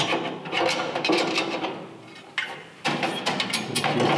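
Stainless-steel flame tamers clattering and scraping against the gas grill's steel firebox as they are fitted into holes at the back and dropped into their notches. The sound comes as three bursts of short metallic knocks and scrapes, with brief ringing.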